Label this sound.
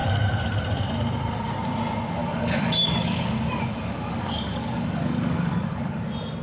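traffic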